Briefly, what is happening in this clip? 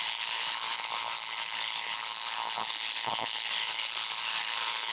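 Cordless beard trimmer running with a steady buzz as it cuts along the side of a beard.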